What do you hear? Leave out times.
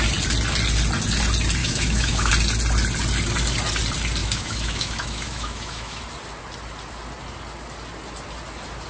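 Rain falling steadily, an even hiss of drops with a few sharp knocks.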